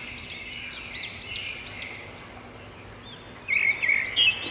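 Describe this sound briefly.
Birds calling outdoors.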